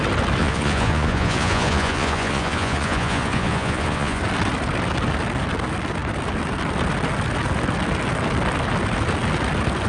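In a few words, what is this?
wind noise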